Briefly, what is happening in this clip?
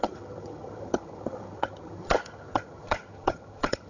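A wooden baton knocking on the spine of a Morakniv Robust knife wedged in a log, batoning it down to split the wood. A few spaced knocks come first.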